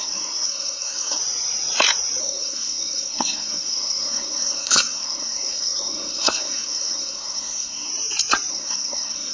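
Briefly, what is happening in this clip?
A large knife cutting through a raw carrot onto a cutting board.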